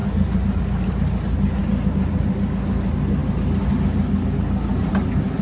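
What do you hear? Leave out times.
Boat engine running steadily, a low even hum with a constant drone underneath.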